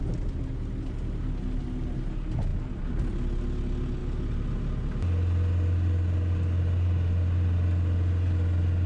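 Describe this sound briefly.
Iveco minibus engine running with a steady low drone. The pitch and level jump abruptly several times.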